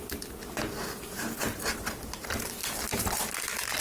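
Hands handling hard plastic gimbal parts: scattered clicks, knocks and rubbing as the DJI Ronin S battery grip is fitted onto the gimbal, with the clicks coming thicker near the end.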